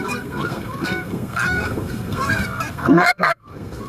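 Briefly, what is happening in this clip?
Canada geese honking, many overlapping short calls.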